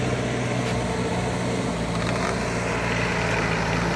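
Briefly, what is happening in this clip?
Tractor engine running steadily while working a flooded rice paddy.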